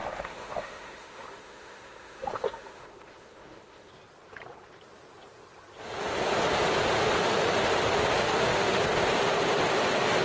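A canoe paddled on calm water, with a few soft paddle splashes. About five and a half seconds in, the loud, steady rush of river rapids sets in abruptly and carries on.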